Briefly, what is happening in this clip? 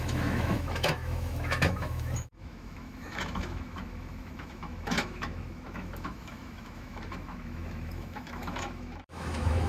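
JCB 3DX backhoe loader's diesel engine running steadily under load, with sharp scrapes and clicks as the bucket digs through grass and track ballast.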